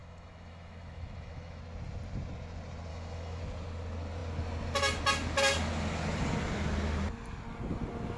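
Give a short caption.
Diesel truck engine growing steadily louder as a concrete mixer truck approaches.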